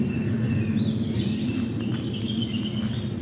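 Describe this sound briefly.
Small woodland birds singing and chirping in broadleaf forest.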